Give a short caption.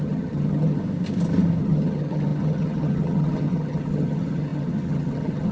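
MH-65D Dolphin helicopter's rotor and engine noise, a steady deep rumble, as it lifts off a ship's flight deck.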